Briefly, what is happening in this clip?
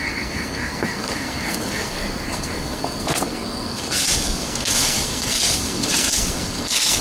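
Dry leaf litter rustling and crunching under footsteps and hands.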